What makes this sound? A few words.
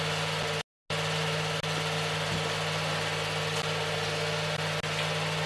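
machine hum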